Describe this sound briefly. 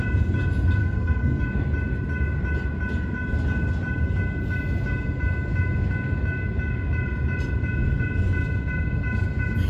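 Double-stack intermodal freight train rolling past a road crossing: a steady low rumble of steel wheels on rail.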